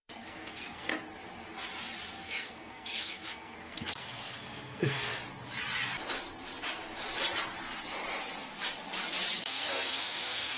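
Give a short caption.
Hands pressing and smoothing wet white grout around a toilet's base on a tiled floor, with scattered small knocks, scrapes and rubbing.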